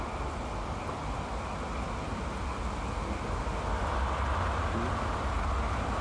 Soundscapes > Nature
Frogs, cows , road on January Sunday 01/16/2022
sound of frogs and cows
cows, field-recording, winter, frogs